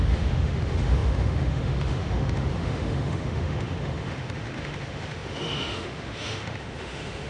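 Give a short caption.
Strong wind buffeting the microphone over the rush of heavy storm surf breaking on the shore.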